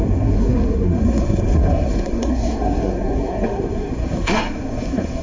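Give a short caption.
Interior noise of a Czech Railways class 471 CityElefant double-deck electric unit.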